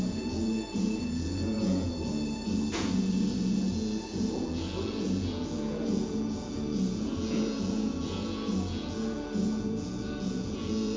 Wuppertal-Elberfeld, Deutschland - Kaiserwagen
Gaststätte Kaiserwagen, Alte Freiheit 24a, 42103 Wuppertal
Wuppertal, Germany